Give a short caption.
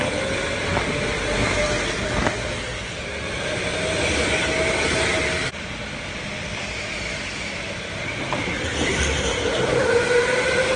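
Electric go-karts racing around an indoor track, their motors whining in a pitch that rises and falls over and over as they speed up and slow for the corners, over a steady hiss.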